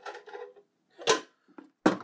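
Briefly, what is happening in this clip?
Irregular rubbing and scraping from hands working in a stainless steel kitchen sink.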